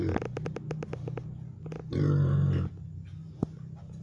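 Young crossbred gilt (Pietrain × Landrace × Large White) grunting, with one longer, louder grunt about two seconds in, while short sharp taps, likely her trotters on the concrete floor, click throughout.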